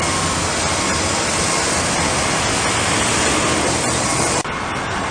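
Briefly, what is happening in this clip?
Caterpillar 336E excavator's diesel engine working, mixed with a steady din of street traffic.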